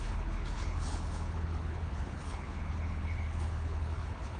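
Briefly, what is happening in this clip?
Steady low rumble of background noise, with scattered light clicks and scuffs of footsteps on concrete.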